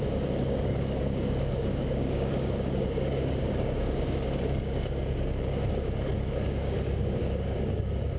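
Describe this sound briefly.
Helicopter turbine engine and rotor running steadily, heard from inside the cabin: a loud, unbroken drone with a faint steady whine.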